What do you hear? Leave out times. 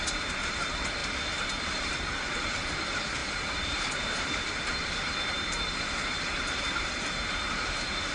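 Military transport aircraft's engines and the rush of air through its open rear cargo ramp in flight, a loud, steady noise.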